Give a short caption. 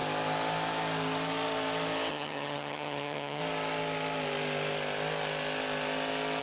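Modified two-wheel-drive pulling truck's engine at full throttle dragging the pulling sled.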